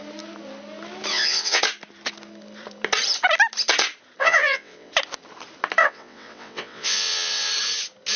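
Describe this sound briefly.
Cordless drill boring pilot holes into a wooden bracket in several short runs.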